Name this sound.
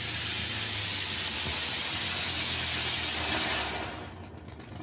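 firework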